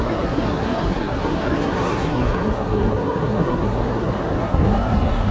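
Wind buffeting the microphone over the steady wash of sea surf on the shore. The low rumble gets louder about four seconds in.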